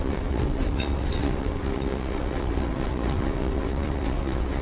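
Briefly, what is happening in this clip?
Pump station pumping out: a loud, constant mechanical drone with a steady hum, likened to really bad techno.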